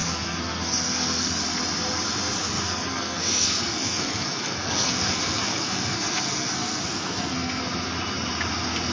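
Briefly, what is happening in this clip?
XCMG long-arm excavator's diesel engine running steadily while the machine works, a dense, even mechanical din over a low engine hum.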